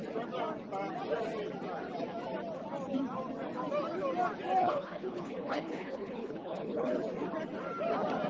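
Indistinct chatter of many people talking at once, overlapping voices with no single clear speaker.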